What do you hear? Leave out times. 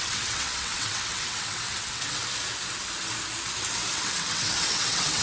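Märklin BR 85 model steam locomotive and its coaches running on metal M-track: a steady rushing rattle of the wheels on the stamped-steel rails, with the motor's hum underneath.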